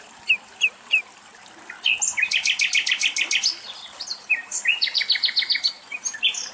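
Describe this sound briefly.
Common redshank calling: fast runs of piping notes and single down-slurred whistles.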